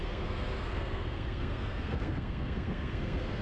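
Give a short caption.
Steady wind rush over the microphone and road noise while riding a motor scooter.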